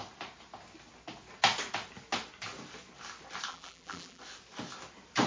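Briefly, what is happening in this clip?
Decoupage tissue paper rustling and crinkling in irregular short bursts as it is handled and steamed flat to take out its fold lines.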